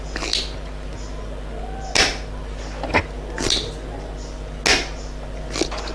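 Spring-loaded desoldering pump (solder sucker) firing again and again as solder is cleared from joints on an amplifier circuit board: about eight sharp snaps, a second or less apart, the loudest about one and a half and four and a half seconds in, over a steady low hum.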